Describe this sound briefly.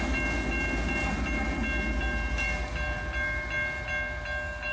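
Freight train of hopper cars and a diesel locomotive passing a level crossing.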